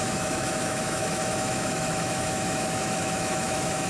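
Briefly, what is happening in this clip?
Tour helicopter in steady cruise flight, heard from inside the cabin: the engine and rotors running with an even, loud rush of noise and a steady whine.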